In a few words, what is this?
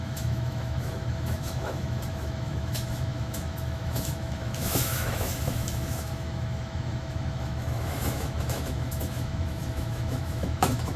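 cardboard box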